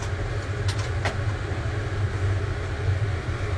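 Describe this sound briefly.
Steady low kitchen hum beside a saucepan of soup heating on a gas stove.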